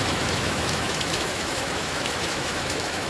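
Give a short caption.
Steady rain: an even hiss with scattered ticks of drops striking close by.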